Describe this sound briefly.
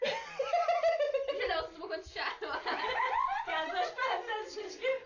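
A man laughing helplessly and crying out while being tickled, with other voices around him.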